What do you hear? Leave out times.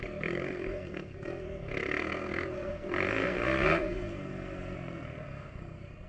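Motocross bike engine heard from a camera mounted on the bike, revving hard and easing off again and again as the rider accelerates along the track, its pitch climbing and dropping with each surge.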